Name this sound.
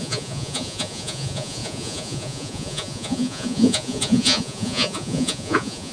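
whiteboard eraser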